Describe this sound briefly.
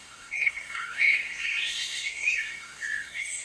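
Several songbirds chirping and singing over one another in bouts of quick, high warbling notes, easing off briefly a few times in between.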